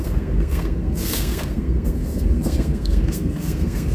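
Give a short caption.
Glossy album photobook pages and photocards being turned and handled.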